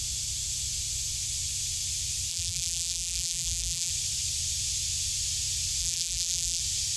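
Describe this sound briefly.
Loud cicadas in the trees.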